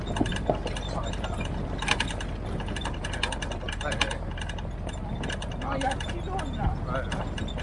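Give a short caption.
Military-style Jeep driving slowly along a bumpy dirt track: a low, steady engine drone under constant rattling and clanking from the body and fittings.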